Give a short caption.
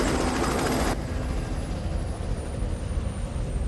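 Bell 206 JetRanger turbine helicopter hovering low: a steady rotor beat under a high turbine whine.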